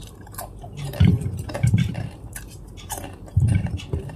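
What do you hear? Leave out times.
A person biting and chewing something crisp close to the microphone.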